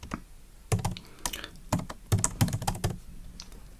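Computer keyboard typing, faint: quick runs of keystrokes with short gaps between them.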